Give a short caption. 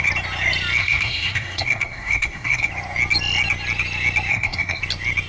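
A dense chorus of calling animals: rapid, repeated chirps and trills overlapping throughout.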